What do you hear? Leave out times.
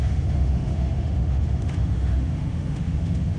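Cars driving slowly past one after another, engines running with a deep, low exhaust note: a Chevrolet SS sedan, a square-body Chevrolet C10 pickup and a Dodge Viper.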